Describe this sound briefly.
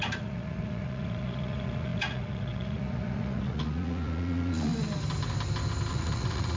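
Tow truck's engine running steadily.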